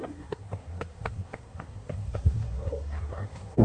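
Footsteps crunching on a dry dirt path strewn with dead corn leaves, a quick, even run of steps about four a second. Near the end the sound cuts abruptly to loud wind noise on the microphone.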